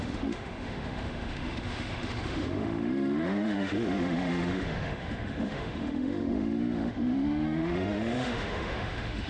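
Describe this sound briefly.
Off-road racing motorcycle engine, heard from the rider's helmet camera, revving up and down constantly as the throttle is worked through the woods.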